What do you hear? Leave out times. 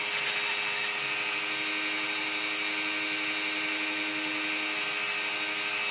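Dremel rotary tool running steadily at high speed, spinning a brass lock key pin that is being drilled hollow with a small hand-held pin-vise bit.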